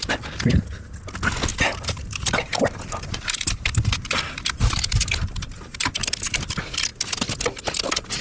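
Irregular metallic clicks and knocks of a 1/4-inch drive ratchet with a long extension and a 10 mm deep socket being fitted down onto a glow plug among the rocker arms of a 7.3 Powerstroke diesel's cylinder head.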